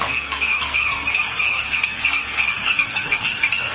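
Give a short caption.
A row of battery-operated toy poodles yapping and whirring together: a steady high-pitched chatter of many overlapping squeaky yaps and ticks.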